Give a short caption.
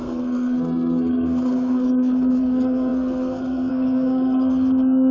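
Toei 5300 series electric train's VVVF inverter and traction motors whining as the train accelerates.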